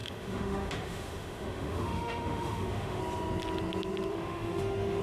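Running sound heard from inside a Keikyu New 1000 series electric train car: a steady rumble of wheels on rail with a few sharp clicks over rail joints. About two seconds in, the whine of the car's Toyo IGBT-VVVF inverter motor drive comes in as several steady tones.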